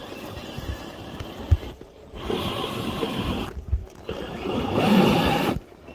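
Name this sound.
RC truck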